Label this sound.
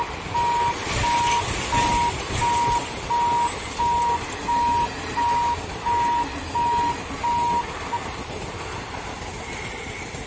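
level crossing, train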